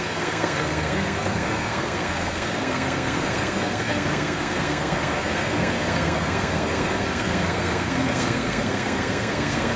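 Water from a two-tier natural rock waterfall pouring in sheets and splashing into a swimming pool: a steady rushing splash.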